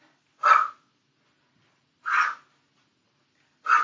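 A woman's short, forceful breaths, three of them about a second and a half apart, one with each lunge-and-knee-drive rep.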